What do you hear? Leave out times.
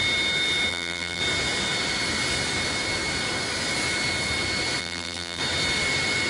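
Jet engines of a Boeing 737 airliner running with a steady high whine.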